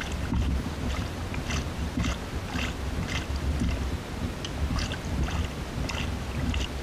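Kayak paddle strokes: a double-bladed paddle dipping and pulling through calm water, with small splashes and drips about every half second over a low rumble, and a thump about half a second in.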